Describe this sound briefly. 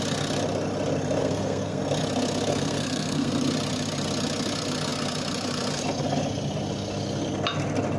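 Bench drill press motor running steadily while its bit drills holes into a wooden pole.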